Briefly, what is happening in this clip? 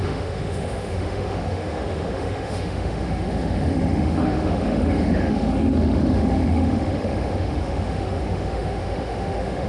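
A Hankyu commuter train running, heard from inside the passenger car: a steady rumble of wheels on rail, with a few sharp clacks over rail joints.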